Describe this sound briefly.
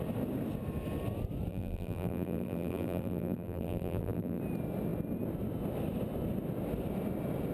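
Steady rush of airflow over a camera microphone on a paraglider harness in flight. Faint, wavering whistle tones come and go above it.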